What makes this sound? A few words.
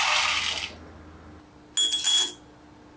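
coffee beans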